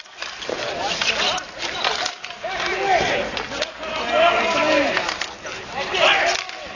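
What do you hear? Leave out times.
Street hockey play: players calling out and shouting over the sharp clacks of sticks striking the ball and the pavement.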